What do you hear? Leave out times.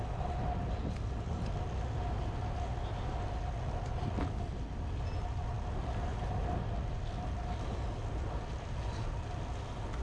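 Wind buffeting the microphone on a moving bicycle, a steady low rumble.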